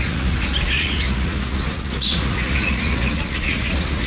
宜蘭運動公園, Yilan City - in the Park
in the Park, Traffic Sound, Birds